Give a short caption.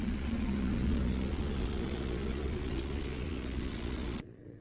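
City street traffic noise, cars running past on wet road, with a steady low rumble and a faint engine tone shifting in pitch.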